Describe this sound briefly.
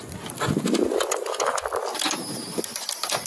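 Flat metal kebab skewers clinking and clacking as they are laid across a charcoal mangal grill, with many sharp clicks.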